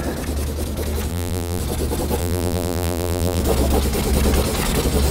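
Felt-tip marker scribbling on paper in quick back-and-forth strokes, colouring in a shape; faint, growing a little louder toward the end, over a steady low hum.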